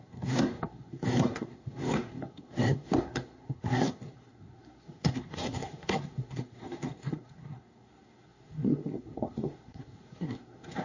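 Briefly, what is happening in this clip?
Kitchen knife cutting eggplant and carrot on a plastic cutting board, each stroke a sharp knock on the board.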